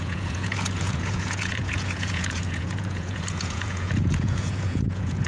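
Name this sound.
hum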